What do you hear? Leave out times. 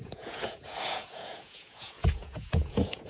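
Baby breastfeeding, with irregular soft clicks of suckling and swallowing and short breaths through the nose.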